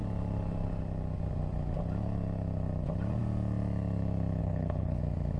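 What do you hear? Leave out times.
Yamaha MT-07 parallel-twin engine through a Yoshimura exhaust, pulling hard through the gears.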